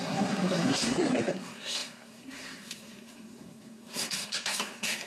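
A dog making breathy noises up close as it goes after a cricket, for about a second and a half, then a few sharp clicks and scrapes near the end.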